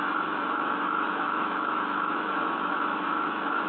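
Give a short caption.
Steady background hum and hiss that never changes, with no knocks, steps or voices.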